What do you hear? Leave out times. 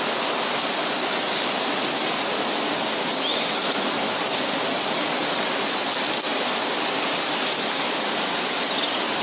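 Steady outdoor background noise, with short high bird chirps scattered throughout and a few sharp clicks.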